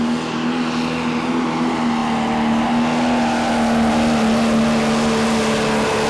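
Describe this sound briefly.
Pro Stock pulling tractor's turbocharged diesel engine. It holds steady with a high whine slowly rising in pitch.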